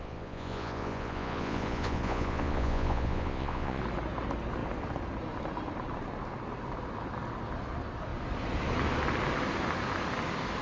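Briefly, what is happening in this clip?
Fiat 500 TwinAir's two-cylinder engine running as the car drives along, mixed with tyre and road noise and passing traffic.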